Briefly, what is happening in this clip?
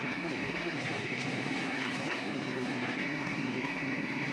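Chainsaw engine running steadily high up in a larch tree being cut down.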